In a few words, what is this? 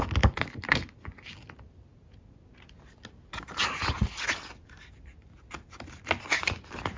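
paper pages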